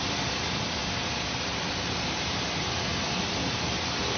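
Steady hiss of a water jet spraying, rinsing cleaning solution off grease-caked car parts.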